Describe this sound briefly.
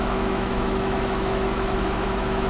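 Steady electrical hum with a constant hiss underneath, holding one pitch with no change.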